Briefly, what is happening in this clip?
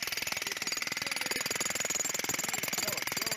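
Rapid, steady hammering of a powered tool, with no break.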